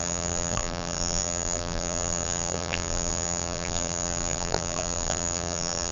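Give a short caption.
Night insects, crickets, calling steadily over a faint hiss and a steady low hum, with a few faint clicks.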